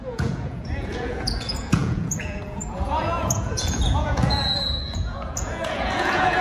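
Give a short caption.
Volleyball rally in a gym: sharp smacks of the ball being hit.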